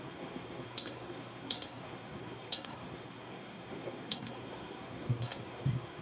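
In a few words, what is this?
computer mouse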